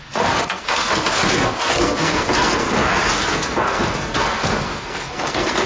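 Scrap metal clattering and scraping as pieces are pulled off a loaded vehicle, with many knocks and rattles.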